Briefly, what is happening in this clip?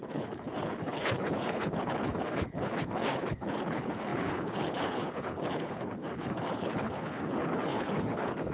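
Wind buffeting the microphone of a camera carried aloft on a kite: loud, steady wind noise full of crackles and rattles.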